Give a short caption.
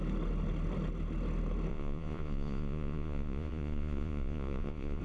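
Briggs & Stratton LO206 single-cylinder four-stroke kart engine running hard under racing load, heard from the kart itself.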